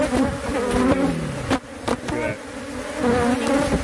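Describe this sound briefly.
Loud, steady buzzing of a swarm of Africanized ("killer") honey bees, agitated and defensive as their hive in a metal pipe is torn open. A few knocks from the handling come through over the buzz.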